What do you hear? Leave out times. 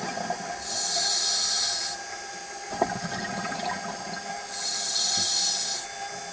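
A scuba diver breathing through a regulator, heard underwater.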